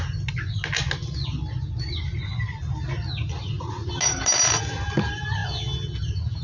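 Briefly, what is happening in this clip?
Battery-powered mini chainsaw handled and briefly run. Scattered light clicks and metallic clinks come from working on the saw, against a background of birds chirping.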